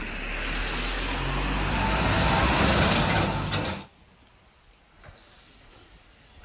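A motor vehicle passing close on a village street: engine rumble and tyre noise grow louder to a peak, then cut off suddenly about three and a half seconds in.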